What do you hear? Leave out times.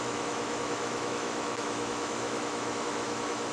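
Southern Fan Co. Tara ceiling fan running steadily at full speed: a constant motor hum with the rush of the blades, running on a bent blade arm that its supple flywheel compensates for.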